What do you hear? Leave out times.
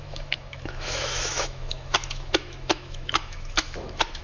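Close-miked eating of roe-topped shrimp: many small crackles and crunches as the shells are pulled apart and bitten, with chewing.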